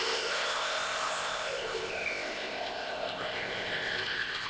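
Parkside PWBS 180 A1 wall and floor sander's 1050 W motor running free with no load, at its highest speed. Its whine rises over the first second, then slides slowly lower.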